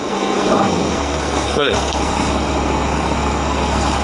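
Diesel engine of a tracked hydraulic excavator comes up about a second in and then idles steadily.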